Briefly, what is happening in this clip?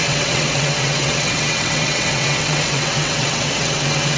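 Homemade polisher built from a washing machine's spin motor, which has no start capacitor.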